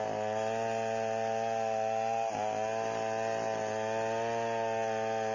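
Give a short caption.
Two-stroke petrol chainsaw with a long bar running at high revs, ripping a wooden plank lengthwise.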